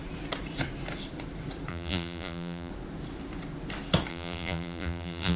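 Tarot cards being handled, drawn from the deck and laid down on a wooden table: a scattering of short, soft clicks and taps, the sharpest about three and a half seconds in.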